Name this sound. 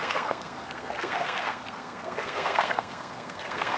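waves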